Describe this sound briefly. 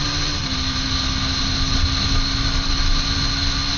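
Aprilia RS4 125's single-cylinder four-stroke engine running hard at speed.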